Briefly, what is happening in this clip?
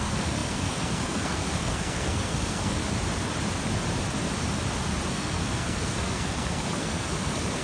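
Steady rushing of a rain-swollen river pouring over a low weir: floodwater tumbling and foaming after heavy rainfall.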